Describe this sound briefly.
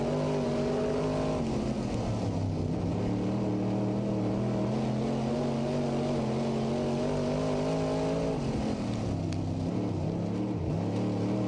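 Late model race car's V8 engine heard from inside the cockpit at racing speed. The pitch climbs and holds.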